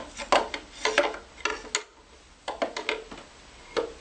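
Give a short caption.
Irregular taps, knocks and rubbing from hands handling a toddler's wooden-slatted walker wagon and a board book.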